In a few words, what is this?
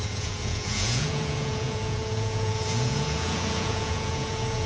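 car engine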